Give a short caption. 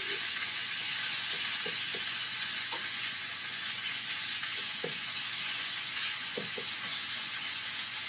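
Thinly sliced pork stir-frying in oil in a non-stick frying pan: a steady sizzle, with light clicks of wooden chopsticks against the pan as the meat is broken apart.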